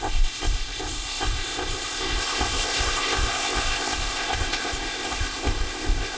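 Running footfalls on a trail, as low rhythmic thumps two to three times a second, under a steady rushing noise that swells and fades about the middle.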